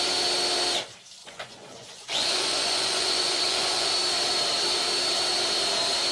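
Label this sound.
drain cleaning machine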